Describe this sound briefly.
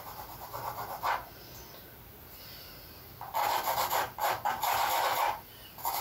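Charcoal scratching across canvas in short drawing strokes.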